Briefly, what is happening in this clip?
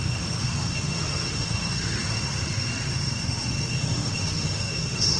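A steady low rumble with two thin, steady high-pitched tones running above it.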